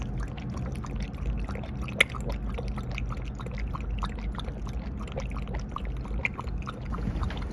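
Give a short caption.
A small dog lapping water from a glass bowl: a quick, steady run of wet laps and splashes.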